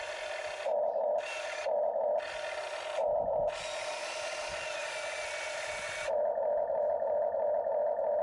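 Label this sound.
RC excavator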